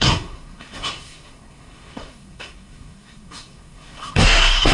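Feet thudding and shuffling on a gym floor under a light barbell held in the catch: the small foot adjustments that show the catch position is off. About four seconds in, a loud clatter begins and keeps going.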